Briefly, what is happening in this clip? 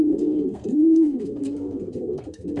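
Several racing pigeons cooing in their loft, with many rising-and-falling coos overlapping without a break.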